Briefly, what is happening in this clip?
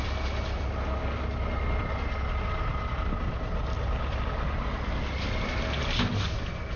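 A steady low diesel engine rumble close by.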